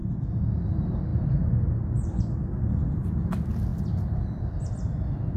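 Outdoor ambience fading in at the start: a steady low rumble with a few faint bird chirps over it.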